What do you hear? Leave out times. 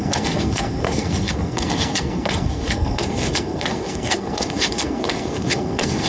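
Sneakers tapping and scuffing on a concrete sidewalk during mountain-climber exercises.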